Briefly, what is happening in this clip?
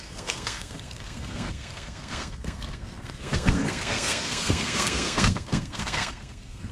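An inflatable packraft being handled and set down on snow-covered ice: its fabric hull scrapes and rustles against the snow, with crunching steps and scattered clicks.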